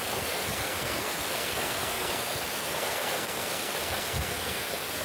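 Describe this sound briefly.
Artificial stepped waterfall fountain: water cascading down tiered stone steps into a pool, a steady, even rush.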